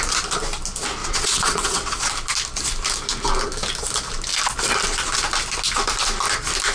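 Foil trading-card packs crinkling and tearing as they are peeled open by hand: a faint, irregular crackle throughout.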